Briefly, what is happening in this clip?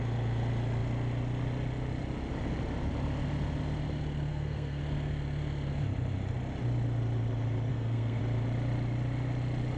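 Yamaha Bear Tracker 250 quad's single-cylinder four-stroke engine running under way on a gravel track. Its engine note steps up and down several times.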